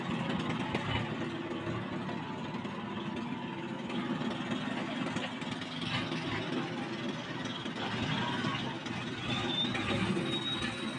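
Boat engine running steadily, with water splashing as tuna thrash in the hauled net. A thin high whine comes in near the end.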